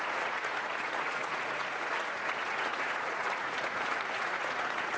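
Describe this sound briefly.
Large conference audience applauding steadily, sustained clapping from a packed hall.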